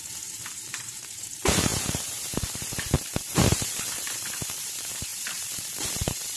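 Garlic frying in a little hot oil in a cooking pot: a steady sizzle full of crackling pops. It jumps suddenly louder a little under one and a half seconds in and flares again about a second and a half later.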